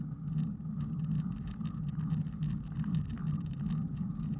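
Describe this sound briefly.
Steady low rumble of wind and road noise on the microphone of a moving bicycle, unbroken and loud throughout.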